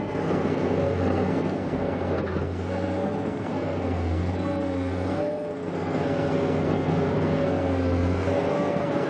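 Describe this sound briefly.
Caterpillar M318D wheeled excavator's diesel engine running as the machine drives slowly past, a steady low drone with a sustained whine over it that wavers slightly in pitch.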